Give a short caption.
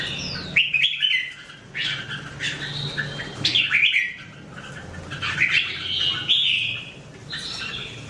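Red-whiskered bulbuls singing: one short, bright phrase of a few quick notes after another, with brief pauses between.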